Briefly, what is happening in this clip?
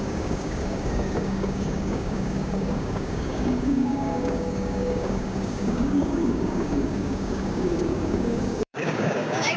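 Suburban electric train running.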